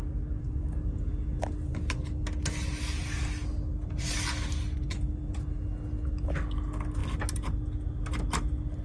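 Steady low rumble and a constant hum inside a TGV inOui train carriage, with scattered clicks and two short scraping slides about two and a half and four seconds in, from the seat-side fittings being handled.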